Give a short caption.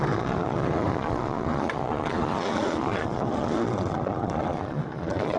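Skateboard wheels rolling loudly over concrete and paving, with sharp clacks of the board hitting the ground scattered through.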